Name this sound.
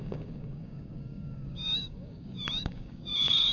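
pyrotechnic charge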